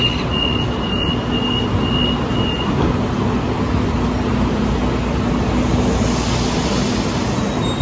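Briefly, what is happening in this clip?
Sydney Trains electric train standing at the platform with its doors closing.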